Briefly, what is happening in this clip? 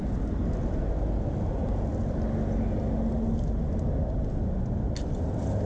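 Wind buffeting the microphone, a loud steady rumble.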